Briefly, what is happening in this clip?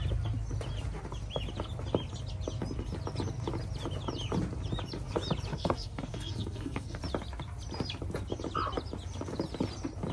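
A mixed flock of chickens and ducklings feeding together: hens clucking and chicks and ducklings peeping constantly, with many quick pecking taps.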